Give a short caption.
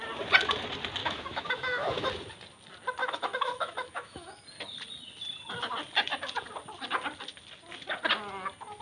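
A flock of domestic chickens clucking and calling as they feed, many short calls overlapping throughout.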